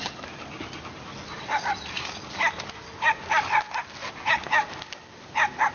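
Rubber squeaky toy squeaking in quick clusters of two or three short squeaks as a dog chomps on it, starting about one and a half seconds in.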